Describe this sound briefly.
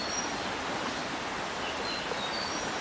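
Forest ambience.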